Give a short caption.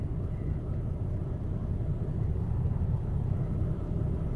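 A steady low rumble.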